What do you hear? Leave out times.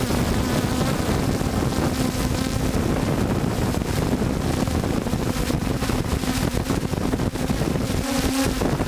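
Multirotor drone's electric motors and propellers buzzing steadily, the pitch wavering only slightly, as picked up by the onboard GoPro, with wind rushing over the microphone.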